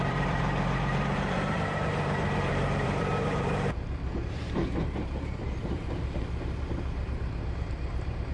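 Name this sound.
truck engine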